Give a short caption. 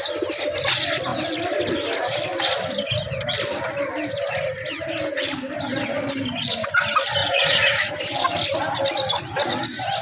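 Farmyard birds calling.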